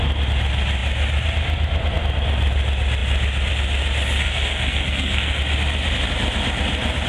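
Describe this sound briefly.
Metre-gauge diesel freight locomotive approaching and passing close by, its engine running with a loud, deep, steady drone.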